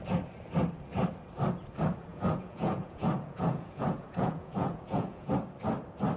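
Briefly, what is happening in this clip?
Steam locomotive exhaust chuffing in a steady rhythm.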